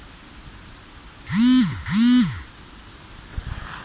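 A voice calls twice in quick succession about halfway through, each call about half a second long, rising in pitch, holding, then dropping away.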